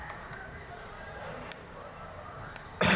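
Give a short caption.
Handling of a Cat 6 RJ45 panel-mount socket and its cable: low rustling with a few small plastic clicks.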